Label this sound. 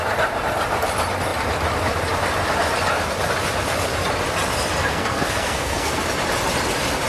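freight train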